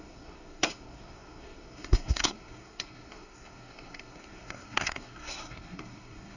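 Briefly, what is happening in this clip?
Scattered clicks and knocks from a handheld camera being handled as it is swung from the monitor down to the keyboard.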